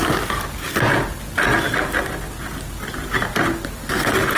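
Aluminium-foil windscreen crinkling faintly as it is handled and wrapped around a metal cook pot, with one sharp tap about a second in and a few smaller rustles near the end.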